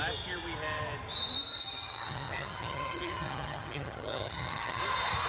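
Indoor volleyball play on a hardwood gym court: a ball being struck and bouncing, with short impacts loudest about one and a half seconds in, and sneakers squeaking on the floor, over chatter of voices echoing through the large hall.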